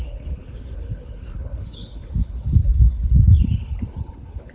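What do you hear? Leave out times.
Outdoor swamp ambience.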